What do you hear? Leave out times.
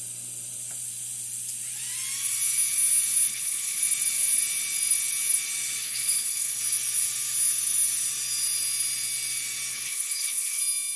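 Air assist and exhaust fan running loud.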